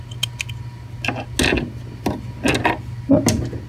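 Small plastic dollhouse accessories being set down on a toy bathroom sink: a string of light, separate clicks and taps. Near the end there is a brief clatter as the tiny toy perfume bottle slips.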